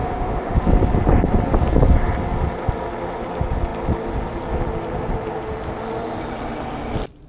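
Wind and road noise from riding an electric bike on a paved trail, an uneven low rush that gusts loudest about a half to one and a half seconds in. Near the end it drops abruptly to a quiet hush.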